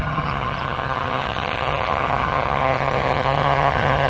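Diesel locomotive hauling a container freight train: a steady engine drone that grows gradually louder as the train approaches.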